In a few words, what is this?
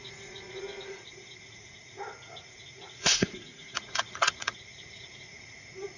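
rifle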